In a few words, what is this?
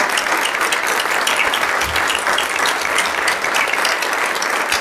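applause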